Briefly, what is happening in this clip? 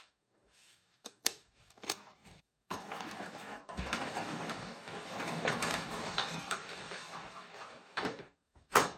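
Dyson DC08 cylinder vacuum running with its crevice tool on carpet.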